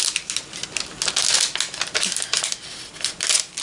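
Packaging crinkling as it is handled, with irregular bursts of crackles that come thickest twice.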